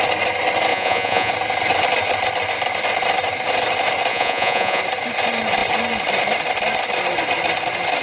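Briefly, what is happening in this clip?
Cyclone Waste Heat Engine, a water-lubricated six-cylinder radial steam engine, running steadily on steam with a fast, even mechanical clatter.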